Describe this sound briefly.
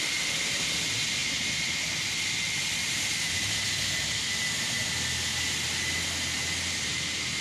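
Concrete pump running: a steady mechanical hiss with a constant high whine as concrete is pushed through the steel delivery pipeline.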